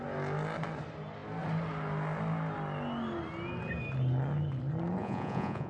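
Ford Mustang V8 revving hard through a smoky donut, the engine note rising and falling as the rear tyres spin. Tyre squeal comes in around the middle.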